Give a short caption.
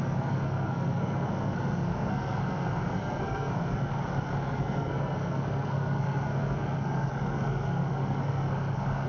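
Steady engine drone and road noise of a large truck at highway cruising speed, heard from inside the cab.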